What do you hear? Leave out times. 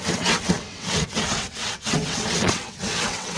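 Repeated rough scrubbing strokes against the inside walls of a kitchen oven, wiping away baked-on grime that has been softened with caustic soda.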